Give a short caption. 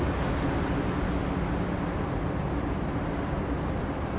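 Steady low engine rumble of ships in the harbour, with a constant low hum and no sudden sounds.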